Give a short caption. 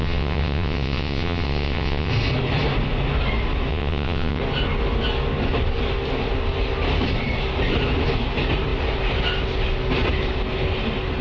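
Running noise of an electric train heard from inside the passenger car: a steady low rumble of wheels on rails with a few faint steady hums.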